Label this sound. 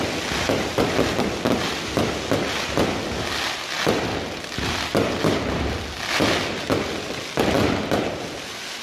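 fireworks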